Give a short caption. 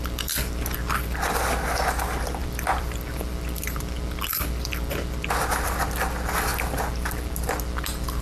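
Close-miked crunching and chewing of small fish-shaped crackers.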